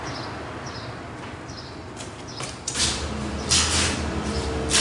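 Outdoor ambience: a few short, high bird chirps in the first half. From about three seconds a vehicle engine hums low and steadily, with several loud bursts of hiss.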